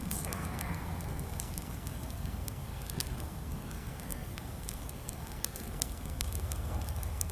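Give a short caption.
Campfire burning with tall flames, scattered sharp crackles and pops over a steady low rumble.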